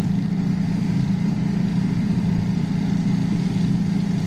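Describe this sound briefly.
Drag boat's exposed, carbureted V8 inboard engine running at a steady cruise, loud and even with no change in pitch, mixed with wind and water rush. The engine is being run easy because it is still in its break-in period.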